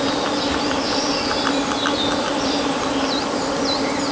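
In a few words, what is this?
knife carving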